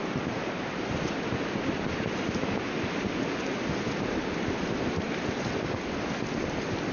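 Steady rushing noise of snowstorm wind, with a dense fine crackle running through it.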